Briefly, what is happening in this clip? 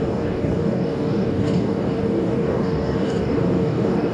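A quadcopter drone's motors and propellers running steadily: a constant hum over a rushing noise.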